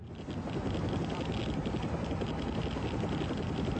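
A loud, dense mechanical rumble, from the drama's soundtrack, starts abruptly a moment in and holds steady.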